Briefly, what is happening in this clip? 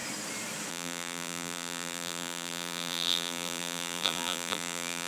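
Small gas-canister camping stove hissing under a pot of boiling water.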